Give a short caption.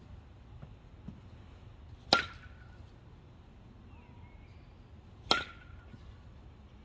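DeMarini CF Zen Drop 5 composite baseball bat striking soft-tossed balls.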